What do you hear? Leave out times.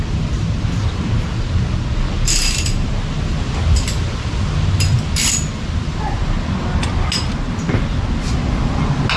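Metal tools clinking.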